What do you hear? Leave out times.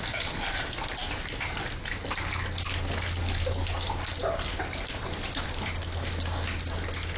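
A litter of three-week-old German Shorthaired Pointer puppies eating mash from feeding trays: many rapid, wet lapping and smacking sounds, with a few short squeaks among them.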